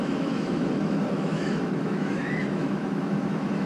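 Small ducted FPV quadcopter in flight: a steady propeller buzz, with a faint motor whine that rises in pitch about two seconds in.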